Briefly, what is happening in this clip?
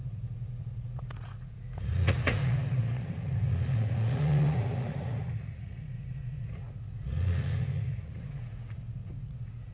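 Pickup truck engine revving up and falling back over and over, about a dozen times.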